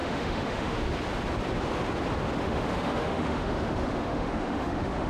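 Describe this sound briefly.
Sea waves breaking and washing up a pebble beach in a steady surf, with wind buffeting the microphone.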